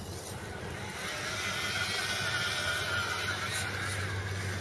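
Radio-controlled scale rock crawlers climbing over a dirt bank, their electric motors and gearboxes whining. The whine builds from about a second in over a steady low hum.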